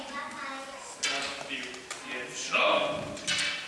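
Indistinct voices speaking in a large, echoing hall, with a few short knocks.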